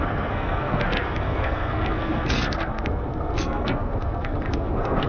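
Steady wind noise on the microphone during a ride in the rain, with scattered sharp ticks throughout.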